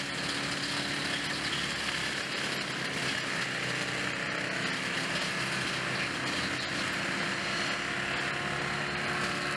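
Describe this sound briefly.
Kraffter forestry mulcher on a tractor, running with its rotor shredding brambles and brushwood over the steady hum of the tractor engine.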